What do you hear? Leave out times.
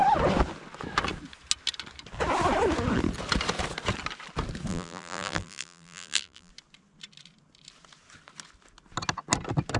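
Snowshoe bindings being fastened by hand: sharp clicks and clinks of buckles and straps mixed with rustling.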